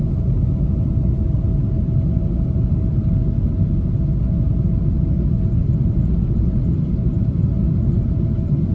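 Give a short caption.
Jet airliner cabin noise at takeoff power through the takeoff roll, liftoff and initial climb: a loud, steady low rumble with a faint steady whine over it.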